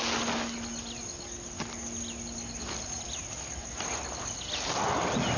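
Steady high-pitched drone of insects, with a few faint short chirps over it.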